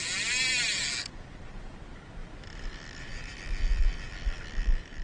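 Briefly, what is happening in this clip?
Click-and-pawl fly reel being cranked to wind in line.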